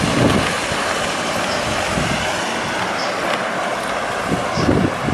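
Street ambience: a steady wash of distant road traffic, with irregular low buffeting of wind on the microphone near the end.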